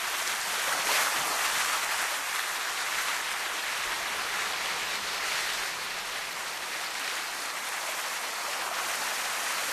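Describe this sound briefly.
Sea waves washing ashore.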